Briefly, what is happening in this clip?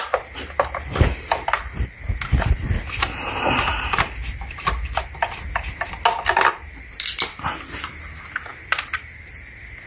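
Scattered plastic clicks, knocks and scrapes as the plastic housing of a Black & Decker Pivot handheld vacuum is handled and its screws are worked with a screwdriver.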